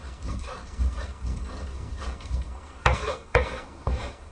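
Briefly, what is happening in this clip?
Chef's knife blade pressed flat and scraped repeatedly across a wooden cutting board, grinding garlic and coarse salt into a paste: a run of rasping scrapes with several sharper knocks of the blade on the board.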